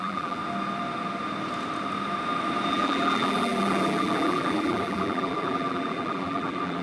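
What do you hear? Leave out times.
Passenger train arriving at a platform, its coaches rolling slowly past, with a steady high-pitched squeal over the rumble.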